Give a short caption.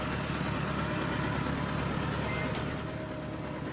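Tractor engine running steadily while pulling a tine cultivator through grassy soil, with a few sharp clanks from the implement.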